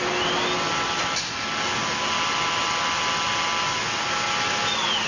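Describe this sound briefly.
Steady machine-shop hum.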